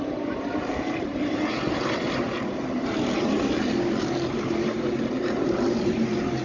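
Stadium Super Truck race engines running at speed on the circuit, a steady loud engine drone whose pitch shifts slightly and that grows a little louder as a truck approaches.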